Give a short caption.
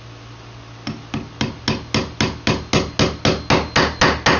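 Tack hammer driving upholstery tacks through jute webbing into an oak chair seat rail: three light taps.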